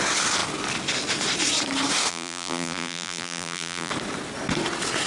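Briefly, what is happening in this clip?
Green-dyed reformed gym chalk crumbling and crunching in the hands, pieces breaking and powder sifting down.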